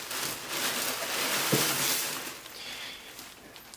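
Tissue paper rustling and crinkling as a hat is lifted out of a gift box lined with it, dying away about three seconds in.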